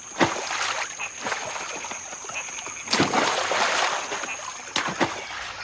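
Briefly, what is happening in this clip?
Water splashing as macaques leap into a river and swim across: a few splashes.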